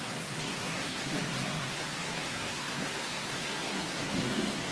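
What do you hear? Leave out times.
Steady hiss of rain in a thunderstorm.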